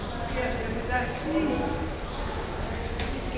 Airport Marrakesch-Menara - security zone, elevator
security zone, after the checks, elevator